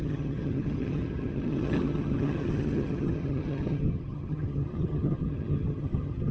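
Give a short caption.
Strong wind buffeting a chest-mounted camera's microphone.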